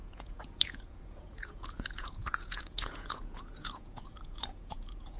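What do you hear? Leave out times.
Gum chewing and wet mouth sounds close-miked at the lips: a steady run of irregular smacks and clicks.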